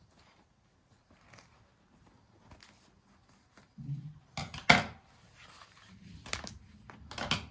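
Kitchen scissors snipping through thin flatbread sheets: faint snips at first, then sharper, louder snips and handling of the bread about halfway through and again near the end.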